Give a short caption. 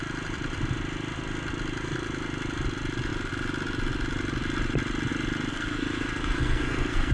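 Dirt bike engine running steadily as the bike rides along a rough trail.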